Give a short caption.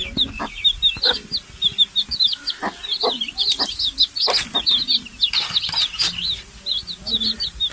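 A hen clucking while her chicks peep almost nonstop in quick, high chirps. Scattered sharp taps come through as well, and they are the loudest sounds.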